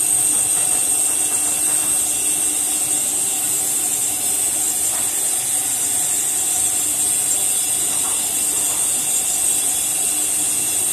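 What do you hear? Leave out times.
A CNC router's spindle driving a small circular saw blade through aluminum sheet: a steady high-pitched whine with cutting noise.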